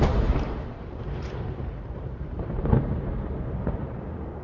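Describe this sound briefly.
Large Japanese aerial firework shells bursting.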